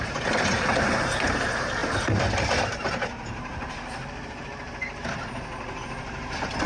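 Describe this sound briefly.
Automated side-loader garbage truck working at the curb: the diesel engine runs steadily while the hydraulic arm grips and lifts a wheeled trash bin, with repeated clanks and knocks of metal and plastic.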